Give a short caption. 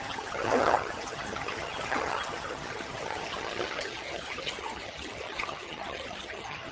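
Shallow river running over rocks: steady rushing water with frequent splashes and gurgles.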